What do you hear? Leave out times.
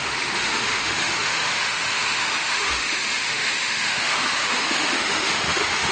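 Steady rain falling, an even, constant hiss.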